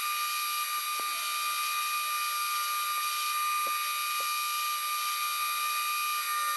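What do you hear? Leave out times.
Metal lathe turning a steel pulley blank while a form tool cuts its V-groove: a steady high-pitched whine over a hiss, with a few faint ticks.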